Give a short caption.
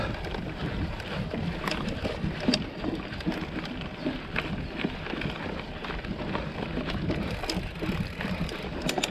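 Mountain bike ridden over a rough trail.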